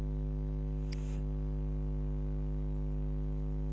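Steady electrical mains hum: a low buzz with a stack of even overtones, and a faint hiss over it. A brief soft noise comes about a second in.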